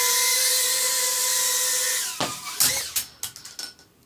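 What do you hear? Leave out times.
Eachine Turbine QX70 micro quadcopter's brushed motors and ducted propellers running with a steady high whine as it flies.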